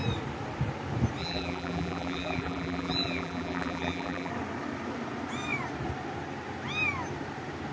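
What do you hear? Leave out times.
A kitten mewing over and over.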